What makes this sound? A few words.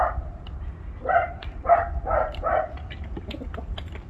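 dog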